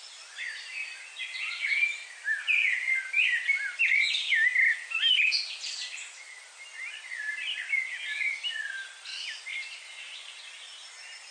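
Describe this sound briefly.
Songbirds chirping and warbling in busy, overlapping calls, coming in three bouts with quieter stretches between.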